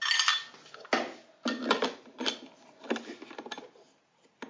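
Metal portafilter of a home espresso machine clinking, knocking and scraping against the machine's brew head as it is twisted and handled: about half a dozen separate clicks and rattles, sparser toward the end with one last click.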